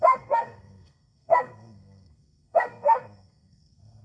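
A dog barks five times in quick pairs (two, then one, then two), with a low growl carrying on between the barks: aggressive warning barks in a standoff between dogs.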